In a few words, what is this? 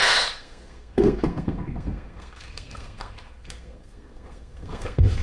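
cordless drill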